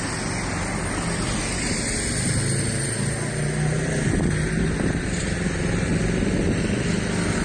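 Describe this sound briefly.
Street traffic: car and van engines running nearby, a steady low hum that swells and fades as vehicles move.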